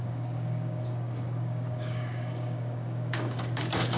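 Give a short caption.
Coins clinking one after another as they are dropped into a snack vending machine's coin slot, over a steady low hum.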